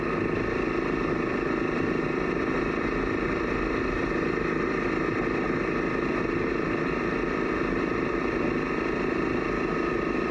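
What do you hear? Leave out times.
Honda CB300F's single-cylinder engine running steadily as the motorcycle cruises, heard from on board.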